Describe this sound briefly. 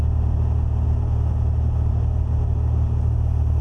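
Cessna 182RG's six-cylinder Lycoming O-540 engine and propeller heard inside the cabin in flight: a steady, low drone that holds at one level throughout.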